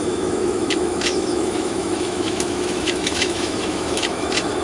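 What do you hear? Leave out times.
Steady low rumble with many short, high chips or ticks scattered irregularly over it.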